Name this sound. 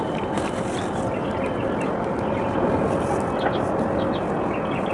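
harbour ambience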